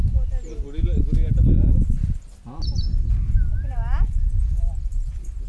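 Low rumble on the phone's microphone, with indistinct voices in the first two seconds and a short pitched call that falls in pitch about four seconds in.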